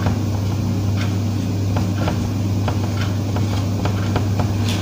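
Whiteboard marker tapping and scraping on the board while writing, as faint irregular clicks with a longer scratchy stroke about four and a half seconds in. A steady low electrical hum runs underneath.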